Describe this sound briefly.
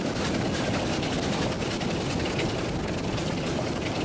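Class 26 diesel locomotive's Sulzer 6LDA28 six-cylinder engine working steadily as it hauls the train. It is heard from an open carriage window, mixed with wind rush and wheels on the rail.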